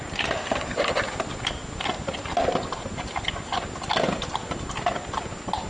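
A dog crunching and chewing a small hard dog cookie: a run of irregular crunches and clicks.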